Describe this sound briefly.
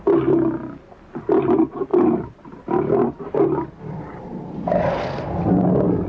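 A big cat roaring.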